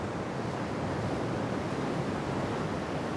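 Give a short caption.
Sea surf washing against a rocky shore: waves breaking at many points at once, blending into one steady, even wash.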